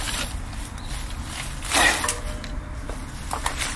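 Footsteps and scuffling on rough ground as a person scrambles up a steep bank, with a louder rustle about two seconds in.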